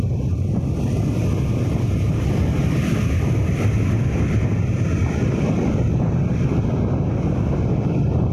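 Steady rush of wind buffeting the microphone of a vehicle moving at road speed, with road and vehicle noise underneath; it drops briefly near the end.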